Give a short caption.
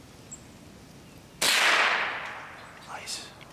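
A single .22 rifle shot.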